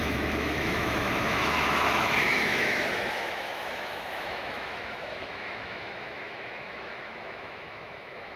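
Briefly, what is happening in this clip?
Express passenger train coaches rolling past along the platform, wheels on rail.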